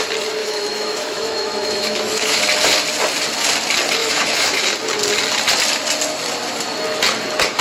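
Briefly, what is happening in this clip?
Vacuum cleaner running steadily over a rug, with irregular crunching clicks of dry dirt being sucked up into the nozzle.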